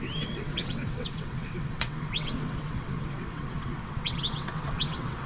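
A sheepdog handler's whistle commands to a working dog at the pen: a run of sharp, high, upward-sweeping whistles. Some snap up and hold a steady high note for a moment before cutting off, and others come as quick pairs and a triple about midway.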